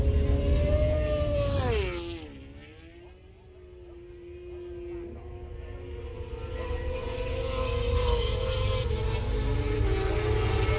Silverstone Circuit, Towcester, UK - british motorcycle grand prix 2013 ...
moto2 fp1 2013 ...